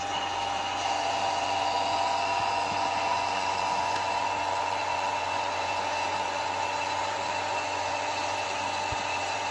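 Electric vacuum pump running steadily, a constant motor hum with a whine on top, as it pulls a vacuum on a refrigerator's sealed system through the manifold gauge's low-side hose.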